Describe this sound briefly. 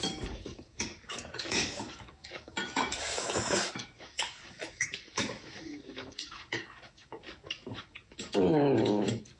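Noodle-eating sounds: chopsticks and spoons clicking on bowls, with slurping and chewing.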